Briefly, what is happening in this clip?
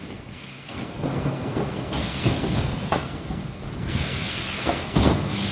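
3D EPS foam-panel wire-mesh welding machine running through its cycles: bursts of compressed-air hiss and sharp metallic clacks from the pneumatic cylinders and welding heads, over a steady low hum.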